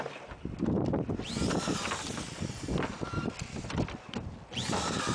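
Power drill driving screws through the fastening clips of an aluminum standing-seam roof panel into the deck: a long run of the drill starting just under one and a half seconds in, and a second, shorter one about four and a half seconds in, each with a whine that rises as the motor spins up. Knocks and taps on the metal come before the first run.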